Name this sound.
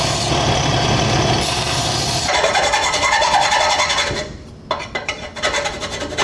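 grinder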